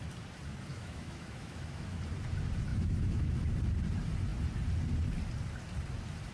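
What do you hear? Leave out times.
Steady rain with rolling thunder.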